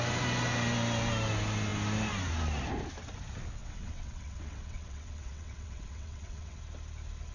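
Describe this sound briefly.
Suzuki SJ410 off-roader's engine revving up and down over and over as it works through deep snow and mud ruts.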